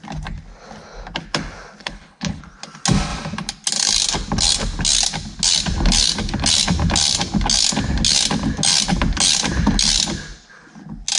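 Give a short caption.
Hand ratchet turning the M12 centre bolt that holds the new steering wheel on the car's steering shaft.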